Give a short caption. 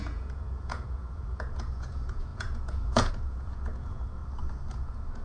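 Scattered computer keyboard and mouse clicks at irregular intervals over a steady low hum.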